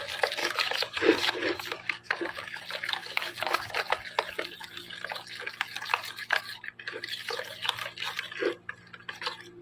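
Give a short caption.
A fork whisking a wet yogurt, lemon juice and spice marinade in a bowl: rapid wet squelching with quick clicks of the tines against the bowl, broken by a few short pauses.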